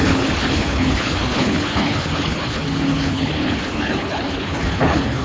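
Diesel engine of a Volvo rear-loader garbage truck running at low speed as it moves slowly along the street: a steady low hum that rises and falls slightly in pitch.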